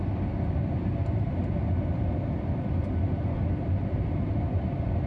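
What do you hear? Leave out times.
Boeing 757-200's jet engines running at taxi power, heard from inside the passenger cabin as a steady low hum with a faint steady whine above it, while the airliner taxis before takeoff.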